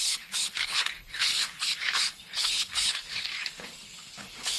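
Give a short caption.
Aerosol can of Duplicolor silver high-heat engine paint hissing in short, rapid bursts as a light coat is sprayed on.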